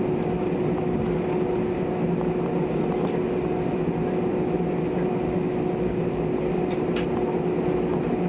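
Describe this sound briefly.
Steady cabin noise of an Airbus A320 taxiing with its engines at low taxi thrust.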